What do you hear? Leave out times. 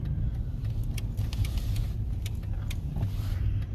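A 1997 Ford F-150 driving, heard from inside the cab, with gusty wind rumbling on the microphone.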